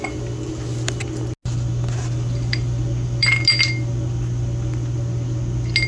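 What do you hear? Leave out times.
Light, ringing clinks of a small hard object on dishware, about ten of them at irregular intervals, each ringing at the same pitch. A steady low hum runs underneath.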